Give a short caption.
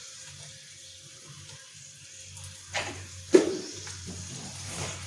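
Onion slices, garlic and cashews sizzling softly in a frying pan over a gas flame.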